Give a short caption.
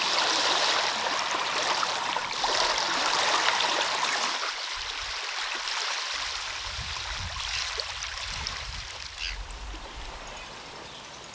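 Small waves washing onto a gravelly shore, a steady hiss of water that cuts in suddenly.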